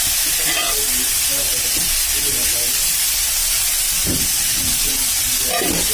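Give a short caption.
Chopped onions sizzling steadily in hot oil in a black iron wok while a metal spatula stirs and scrapes them around the pan.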